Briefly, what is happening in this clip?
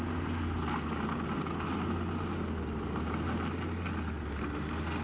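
Four-stroke engine of a 2009 Yamaha Vector snowmobile running under way.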